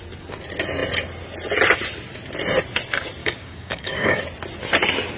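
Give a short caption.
Cardstock being handled on a craft mat: paper rustling, sliding and scraping, with scattered light clicks and taps as it is pressed down and turned over.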